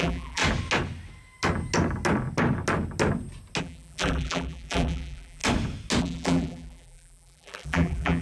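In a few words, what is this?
hammer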